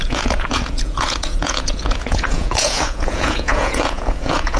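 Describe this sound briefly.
Teeth biting and crunching through hard frozen basil-seed ice.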